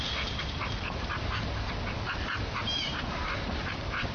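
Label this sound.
dog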